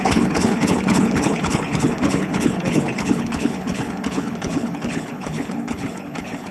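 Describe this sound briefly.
Lister 10 HP single-cylinder diesel engine running steadily with an even knocking beat, running smoothly now that the air has been bled from its fuel system.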